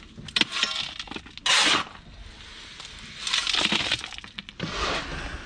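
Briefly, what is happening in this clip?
Loose recycled stone hardcore scraping and clattering in a series of irregular bursts as it is shovelled.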